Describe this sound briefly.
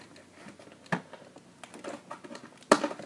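Toy packaging being opened by hand: scattered light clicks and rustles of plastic and cardboard as the toy is worked free of its ties.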